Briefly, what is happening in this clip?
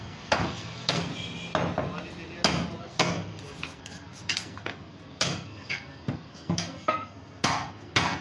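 A butcher's cleaver chopping mutton on a wooden chopping block.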